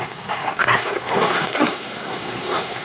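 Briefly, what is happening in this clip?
Two Irish Wolfhounds, a puppy and an adult, play-wrestling: panting with many irregular short, sharp sounds of mouthing and scuffling.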